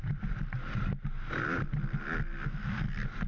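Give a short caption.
Motocross bike engine revving hard, its pitch rising and falling again and again through the gears and throttle changes, heard from the rider's helmet-mounted camera.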